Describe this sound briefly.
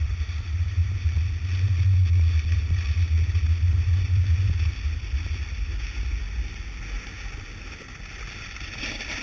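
Low, uneven rumble of wind buffeting an action camera's microphone as it moves down a snowy ski slope.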